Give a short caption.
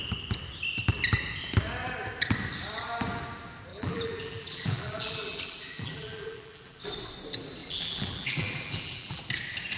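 A basketball being dribbled and bounced on a hardwood gym floor during a game, with players' voices calling out, all echoing in a large gym.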